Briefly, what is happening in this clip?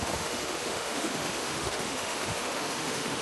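Hailstorm.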